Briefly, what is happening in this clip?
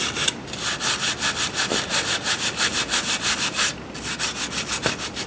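Toothbrush bristles scrubbing a brass model locomotive shell to remove tarnish, in rapid back-and-forth strokes.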